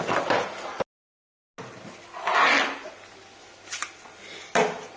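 Handling noise of a plastic battery-powered transfer pump being picked up and turned in the hand: rustling and rubbing, louder about two and a half seconds in, with a couple of sharp clicks near the end. The sound cuts out completely for a moment about a second in.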